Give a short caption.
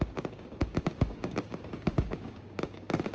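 Aerial firework shells bursting in a rapid barrage of many overlapping bangs.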